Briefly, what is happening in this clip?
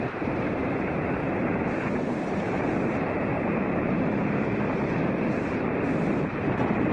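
Steady rushing noise of wind on the microphone during a parachute canopy descent. It is mixed with the hiss of an ICOM IC-705 HF receiver tuned to the 20 m band, left open to listen for replies between CQ calls.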